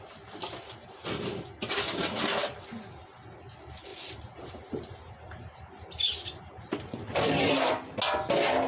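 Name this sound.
running water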